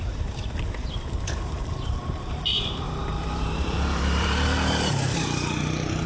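Wind rumbling on the microphone of a handlebar-mounted camera on a moving bicycle. About two and a half seconds in, a motor vehicle's steady engine drone joins and grows louder, shifting pitch slightly near the end, just after a brief high-pitched chirp.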